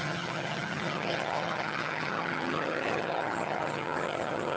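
Hawker Hurricane's Rolls-Royce Merlin V12 engine and propeller giving a steady drone as the fighter flies past.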